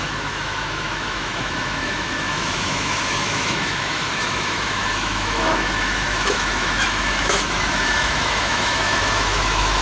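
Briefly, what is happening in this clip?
Electric air blower running steadily to keep an inflatable shell inflated.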